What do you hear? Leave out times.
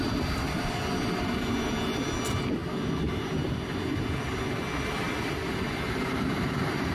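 Gas compressor booster station machinery running: a steady drone with several constant hum and whine tones over an uneven low rumble.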